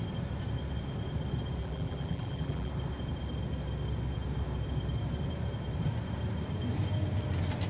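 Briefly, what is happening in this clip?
Scania K340EB coach heard from inside the cabin while moving: a steady low engine and road rumble, with a few short rattles at intervals.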